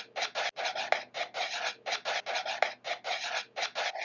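Marker pen writing on a black board: a quick run of short, scratchy strokes, several a second, as the letters are drawn.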